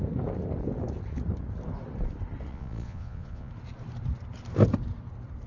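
Wind rumble on the phone microphone with handling rustle, and a single sharp knock about four and a half seconds in.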